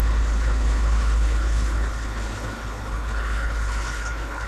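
Hot air rework station blowing on an iPhone 7 logic board to heat the audio IC: a steady blower hum and rush of air, with faint high whines that shift in pitch about three seconds in.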